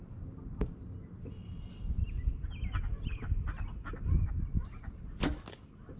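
Oneida lever bow being shot: one sharp snap of the string release about five and a half seconds in, the loudest sound. Before it, a single small click about a second in and farmyard fowl honking in short calls in the background.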